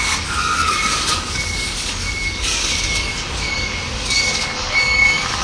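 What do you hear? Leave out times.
Norfolk Southern intermodal freight train's well cars rolling slowly past with a steady low rumble.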